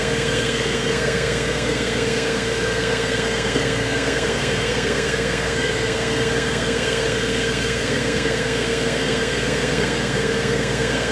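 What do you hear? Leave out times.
LS compact diesel tractor's engine running at a steady speed while it powers its backhoe digging, with a constant tone over the engine noise.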